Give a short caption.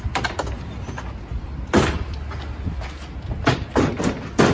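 Clanks and knocks of gear being handled on a work truck.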